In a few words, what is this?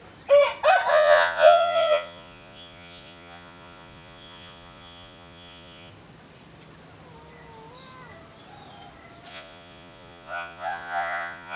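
rooster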